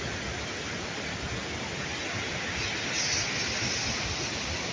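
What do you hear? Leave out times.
River water rushing over boulders below a dam's open spillway, a steady, unbroken noise of white water.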